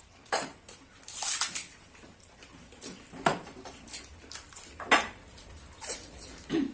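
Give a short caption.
Scattered clinks of steel spoons against steel bowls and plates, mixed with the crunching and slurping of panipuri being eaten, at an irregular pace.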